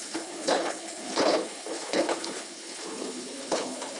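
A spatula scraping and stirring a crumbly mix of roasted peanuts and almond powder in ghee around a metal kadhai, in several strokes roughly a second apart.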